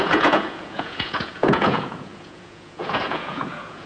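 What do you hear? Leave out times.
Wooden frame being handled and pushed against a wall: irregular knocks, bumps and scrapes of wood.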